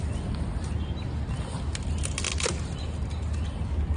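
Long-handled loppers cutting hydrangea canes: a short click just after the start, then a louder cluster of sharp snaps about two and a half seconds in as a cane is cut through.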